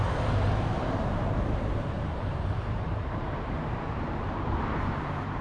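Steady road traffic on a busy main road, a continuous low rumble of passing motor vehicles.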